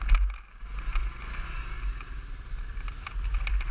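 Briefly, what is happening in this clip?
Quad (ATV) engine running under wind rumble on an onboard camera.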